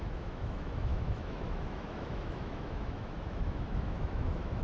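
Wind buffeting the microphone in uneven gusts, over a steady rushing noise.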